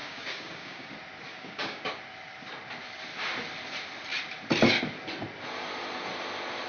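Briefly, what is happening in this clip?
Vertical packing machine with a weigher running, giving a steady mechanical hum and hiss.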